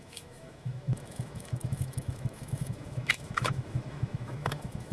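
Handling noise from fingers on a small magnet and a wired fan-motor coil: a few light clicks and taps, the clearest a little past the middle, over a low fluttering hum that starts about a second in.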